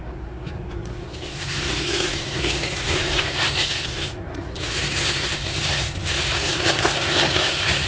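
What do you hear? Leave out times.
Aluminium foil crinkling and crackling as it is folded and pressed around a brick by hand, in long stretches broken by short pauses.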